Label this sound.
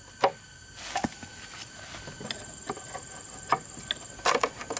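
chisel on bamboo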